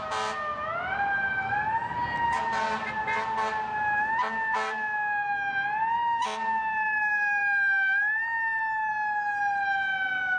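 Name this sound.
fire truck siren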